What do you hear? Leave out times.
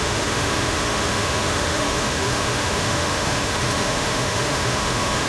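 Ford F-150 engine running flat out at high revs with crushed limestone poured into its oil, being deliberately run to destruction.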